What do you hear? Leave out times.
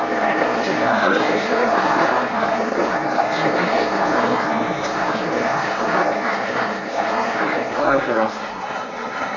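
Crowd of many people talking over one another in a continuous dense babble of voices.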